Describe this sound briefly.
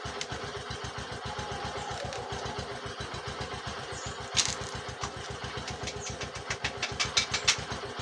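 Steady low drone of a running engine, pulsing fast and evenly throughout, with a few sharp clicks over it.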